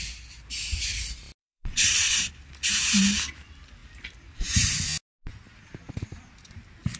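Several short bursts of rustling hiss in the first two thirds, then a run of light, sharp clicks near the end as scissors snip.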